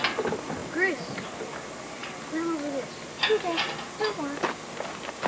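Indistinct voices of people talking, with a few short, sharp clicks or knocks scattered among them.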